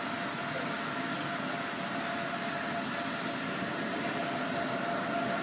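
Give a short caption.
Gold-concentrating shaking tables running: a steady machine drone with a constant hum, over the hiss of water washing across the table decks.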